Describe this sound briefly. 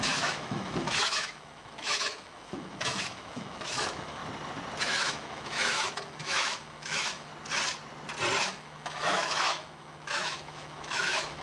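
Loader engine running steadily as beets are tipped into a truck.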